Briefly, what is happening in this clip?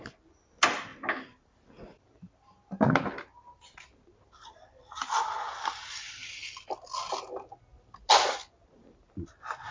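Kitchen handling sounds: scattered knocks and clinks of pots and utensils.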